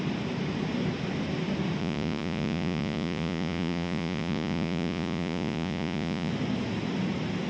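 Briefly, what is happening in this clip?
Steady, even rushing noise with a low hum beneath it and no distinct events.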